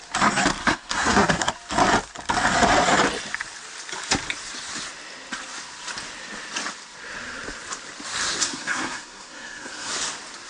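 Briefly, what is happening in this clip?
Battery-powered StrikeMaster Lithium ice auger drilling through the ice. It gives short bursts and knocks of the bit.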